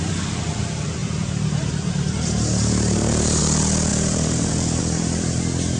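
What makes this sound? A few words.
traffic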